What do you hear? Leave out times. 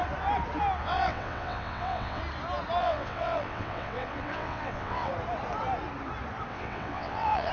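Overlapping distant shouts and calls from youth lacrosse players and spectators across an outdoor field, with no one voice standing out.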